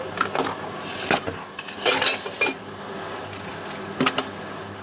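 A few irregular knocks and clinks of kitchen utensils, with the sharpest knock just over a second in and a short clatter about two seconds in, over a faint steady hum.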